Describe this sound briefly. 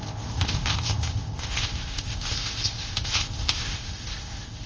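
Bubble-wrap packaging crinkling and crackling as a wrapped package is handled and unwrapped.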